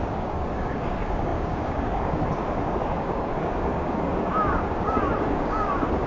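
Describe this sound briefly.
A distant Odakyu electric train running along the curved track and fading away, under a steady rumble.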